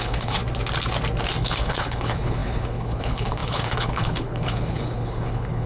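Foil wrapper of a trading-card pack crinkling and tearing open, with a dense run of small crackles for the first two seconds or so. Then the cards are slid out and flipped through, giving sparser light clicks.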